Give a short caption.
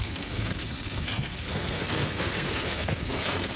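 Burger patties frying in olive oil in a tall cast-iron chicken fryer, a steady sizzle, with a few short taps and rustles from a plastic bag of buns and paper plates being handled.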